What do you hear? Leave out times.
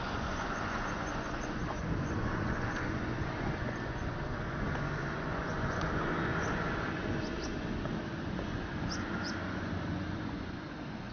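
Military Land Rover Defender diesel engines running steadily as the vehicles drive off along a gravel track, a low engine drone with tyre noise.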